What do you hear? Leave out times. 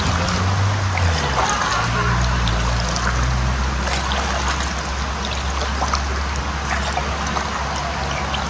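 Kayak paddling on a river: the paddle dipping and splashing with water trickling off the blades, many small sharp splashes throughout.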